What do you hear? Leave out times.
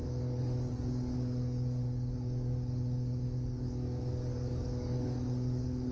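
Twin piston engines and propellers droning steadily, heard inside the cockpit: a constant low hum with its overtones over a steady rushing noise.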